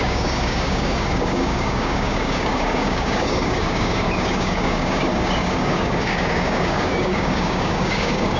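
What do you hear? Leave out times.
O scale model diesel locomotive running with its freight train, with train noise and wheels clicking on the rails.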